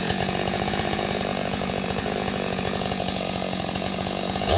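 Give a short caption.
Stihl MS 462 two-stroke chainsaw ripping a log lengthwise.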